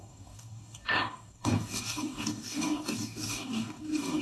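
A metal ladle stirring thick reduced milk in a metal cooking pot, clinking against the pot once about half a second in, then scraping steadily around the sides and bottom.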